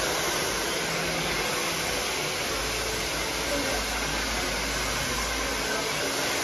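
Handheld hair dryer running steadily, blowing air onto hair.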